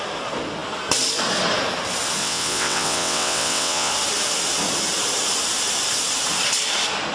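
Two-axis CNC cleaning machine for PVC window frames at work. A loud steady hiss starts suddenly about a second in and holds until near the end, over a mechanical rumble.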